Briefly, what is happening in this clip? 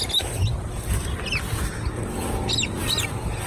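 Birds chirping: scattered short, high notes that sweep quickly down or up, over a low steady rumble with a few soft bumps.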